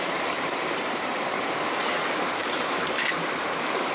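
Steady rushing of a stream's flowing water, with a brief soft rustle about three seconds in.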